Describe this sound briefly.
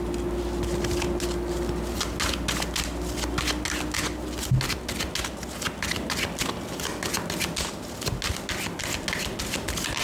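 A deck of tarot cards being shuffled by hand: rapid runs of card-edge flicks and clicks.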